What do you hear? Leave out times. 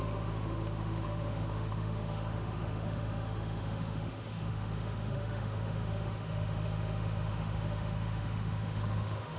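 Engine running steadily with a deep, even hum.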